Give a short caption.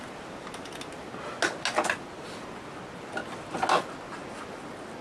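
A few sharp clicks and taps of small craft pieces and tape being handled on a worktable.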